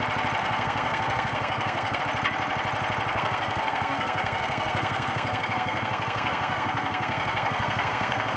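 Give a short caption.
Small gasoline engine of a homemade bandsaw mill running steadily as the mill saws through a log.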